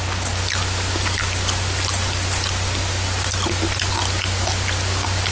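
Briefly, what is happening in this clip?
A person chewing fried chicken with the mouth closed: scattered small crunches and clicks over a steady low hum.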